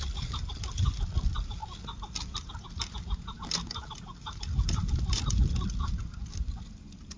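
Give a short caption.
Chukar partridge calling.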